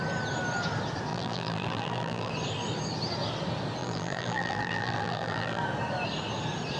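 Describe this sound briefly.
Forest ambience: many birds calling and chirping at once over a steady low background noise.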